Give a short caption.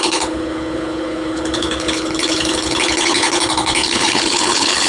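Wood lathe running with a steady motor whine while a turning tool cuts a spinning blank of walnut and blue-pigmented epoxy, giving a coarse scraping hiss that stops briefly a few times as the tool is lifted.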